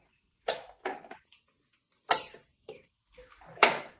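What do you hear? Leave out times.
Irregular sharp clicks and taps, a dozen or more with short gaps between, of hands and a small tool working on a snowbike's plastic brake cover.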